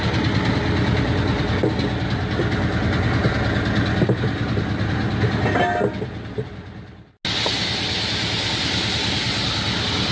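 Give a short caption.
An engine idling with a steady low rumble, with scattered sharp metal clicks and knocks from hand tools working on an excavator track roller.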